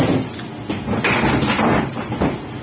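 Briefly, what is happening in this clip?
A person eating soft durian flesh by hand. Irregular smacking mouth sounds come with a few short knocks from handling the fruit.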